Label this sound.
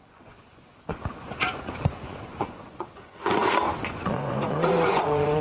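humming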